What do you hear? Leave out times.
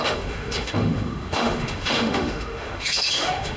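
Small aviary birds, finches among them, chirping and calling in short separate notes, with brief wing flutters.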